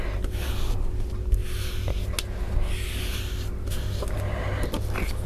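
Soft, repeated rubbing strokes as a paint-smeared surface is wiped clean, with a few light clicks.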